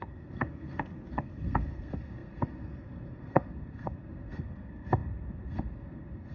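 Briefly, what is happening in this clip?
Large kitchen knife chopping onion on a thick wooden board cut from a tree trunk.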